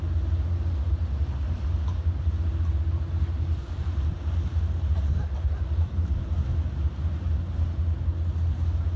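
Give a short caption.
Wind buffeting the microphone as a steady low rumble, over the wash of harbour water.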